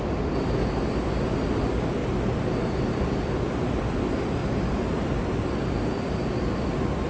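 A steady low rumble and hiss of outdoor background noise, with no distinct events and no fade.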